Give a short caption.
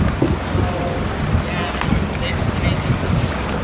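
Motor of a river raft running steadily under way, a constant low hum, with wind buffeting the microphone and water rushing past the hull.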